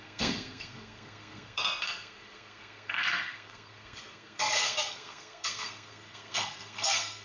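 A string of separate clinks and clatters, like dishes and utensils being handled, with a heavier thump about half a second in. A steady low hum runs underneath.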